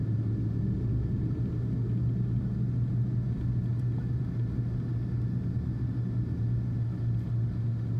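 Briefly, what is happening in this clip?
Inside the cabin of a Boeing 777-200ER taxiing, its GE90 engines at idle.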